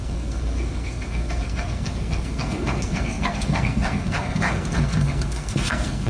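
Small Morkie dog panting rapidly, several breaths a second, getting louder toward the end, with one sharp click shortly before the end.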